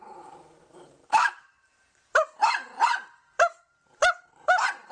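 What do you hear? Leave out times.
Small Yorkshire terrier barking over and over in quick runs of sharp yaps, with short pauses between runs.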